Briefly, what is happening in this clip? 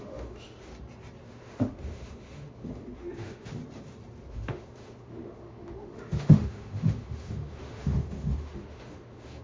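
Cloth bag rustling and knocking against a cardboard shipping box with a foam liner as it is handled and pulled open, with a scatter of short thumps.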